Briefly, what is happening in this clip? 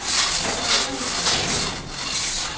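Mason's trowel scraping along the mortar joints of a freshly laid brick wall in repeated short strokes, striking off the excess mortar.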